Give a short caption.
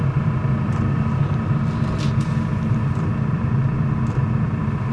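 A Chinese all-in-one diesel heater running at its lowest fuel and fan setting, with no fuel damper fitted.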